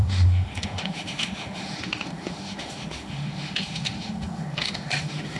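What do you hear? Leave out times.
Hand Phillips screwdriver driving small screws into a plastic phone-mount bracket.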